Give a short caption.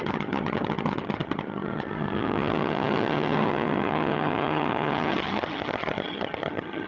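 Aerial fireworks going off.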